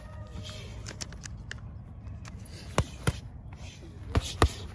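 Gloved punches and kicks landing on focus mitts: two pairs of sharp smacks, one pair about three seconds in and another about a second later, the last the loudest.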